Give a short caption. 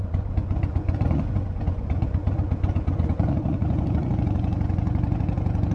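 Harley-Davidson V-twin engine and exhaust running steadily while the motorcycle cruises at a mellow pace.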